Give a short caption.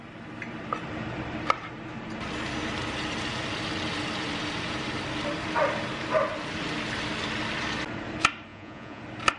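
A chef's knife chopping green bell pepper on a wooden cutting board, a few sharp single knocks.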